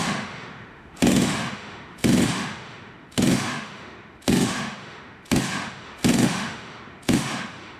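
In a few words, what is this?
machine gun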